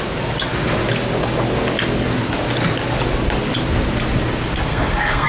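Eating noises: scattered sharp clicks and ticks of cutlery against a plate and of chewing roast pork. Near the end comes a faint drawn-out call, like a distant rooster crowing.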